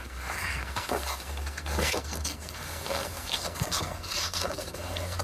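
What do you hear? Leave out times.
A page of a large picture book being turned by hand: paper rustling and scraping, with several sharp flicks as the sheet is lifted, turned over and laid flat.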